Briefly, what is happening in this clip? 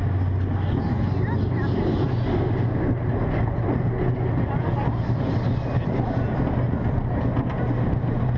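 Zierer Tivoli family roller coaster train running along its steel track, heard on board: a steady low hum and rumble of the wheels and drive that holds at an even level throughout.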